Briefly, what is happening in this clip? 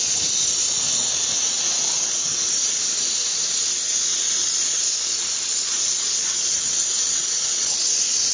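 Compressed-air spray gun hissing steadily as it atomizes wood stain, a sharp, even hiss with no let-up.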